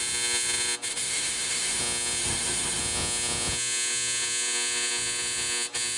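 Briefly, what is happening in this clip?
AC TIG welding arc on aluminium with 4043 filler rod: a steady, harsh buzz at the machine's 120 Hz AC frequency setting.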